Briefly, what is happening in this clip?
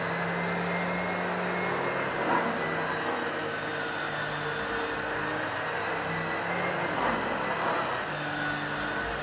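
Henry Xtra HVX200 tub vacuum cleaner running with its Airo brush floor head being worked over carpet: a steady motor and suction hiss with a high whine that wavers a little in pitch, and a couple of light clicks.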